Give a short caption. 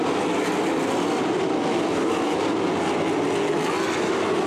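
Several non-winged sprint cars' V8 engines running hard together on track, one continuous loud mechanical sound with no break.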